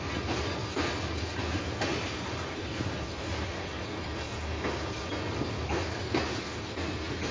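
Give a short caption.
Freight train tank cars rolling past close by: a steady rumble of steel wheels on rail with irregular clicks over the rail joints.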